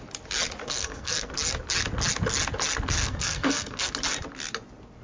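Socket ratchet clicking in a fast, even run as it tightens the nut on the self-drive gearbox pulley of a John Deere JS63C lawnmower. The clicking stops about a second before the end.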